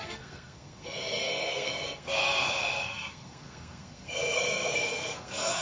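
Darth Vader's respirator breathing: two slow, hissing breath cycles, each a drawn-in breath followed by an out-breath, the first starting about a second in and the second about two seconds after it.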